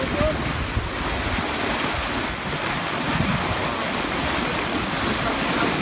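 Wind buffeting the phone's microphone over the steady rush of sea water breaking along a racing sailboat's hull.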